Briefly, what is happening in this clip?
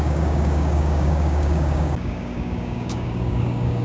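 Steady roar of an airliner cabin in flight: engine and airflow noise with a deep hum.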